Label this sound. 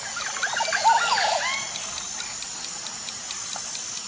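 nature ambience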